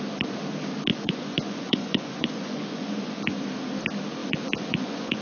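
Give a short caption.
Stylus tapping on a tablet's touchscreen while numbers are handwritten: about eighteen short, sharp taps at an irregular pace, over a faint steady hum.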